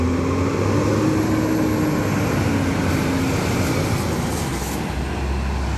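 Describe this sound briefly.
Side-loader garbage truck's diesel engine running and revving, loud up close.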